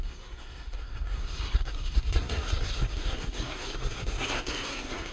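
ATR 42-600 twin-turboprop airliner passing close on the runway as it lands. The hiss and whine of its engines and propellers grow louder about one and a half seconds in, over a steady rumble of wind on the microphone.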